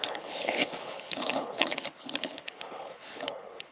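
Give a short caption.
Close handling noises of ice-fishing gear: scattered clicks, crackles and short scrapes as an ice skimmer is used at the hole and a plastic tip-up and its reel are set up.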